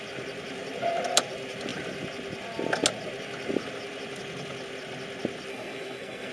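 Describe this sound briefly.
Ski boat's inboard engine idling steadily, with a few sharp clicks scattered through.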